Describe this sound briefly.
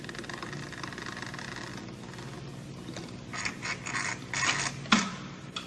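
Kinetic sculpture's mechanism moving over a steady low hum.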